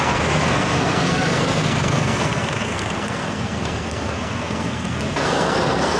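Street traffic noise: motor vehicles running past on the road, loudest about two seconds in.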